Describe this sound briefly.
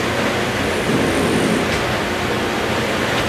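A steady low rumbling noise with a faint hiss over it, holding level throughout.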